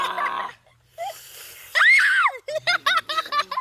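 Children screaming and crying out from the burn of a hot chilli: a harsh shriek at the start, a high wailing cry about two seconds in, then a quick run of short yelps.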